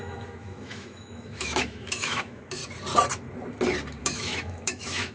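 A metal spatula stirring and scraping small fried potatoes through thick, yogurt-laced masala gravy in a metal pot. The strokes come unevenly, about once or twice a second.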